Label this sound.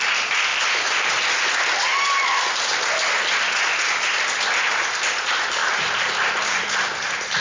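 applause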